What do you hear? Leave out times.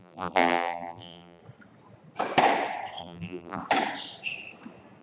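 Squash rally.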